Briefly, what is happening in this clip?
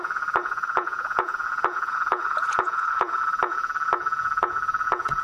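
Frogs calling at night: a continuous high trill.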